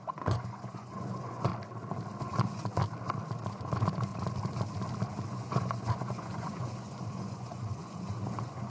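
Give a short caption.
Mountain bike descending a rough dirt trail, heard from a camera mounted on its handlebars: continuous rattling and knocking of the bike over bumps, over a steady low rumble.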